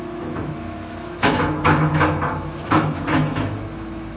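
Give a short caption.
Caterpillar 907H2 compact wheel loader's diesel engine running steadily while the hydraulic boom raises the bucket.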